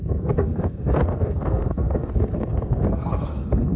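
Wind buffeting the microphone: a loud, continuous rumble with gusty crackle.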